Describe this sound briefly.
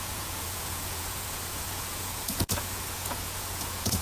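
About five separate clicks over a faint steady low hum.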